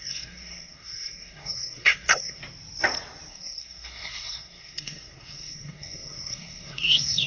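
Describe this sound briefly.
Insects trilling steadily in a high, pulsing chorus.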